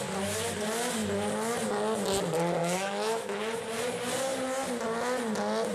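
A car doing donuts: the engine revs rise and fall in quick waves as the throttle is worked, over the squeal of the spinning rear tyres.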